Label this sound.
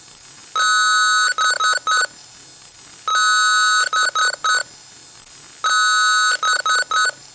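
computer beep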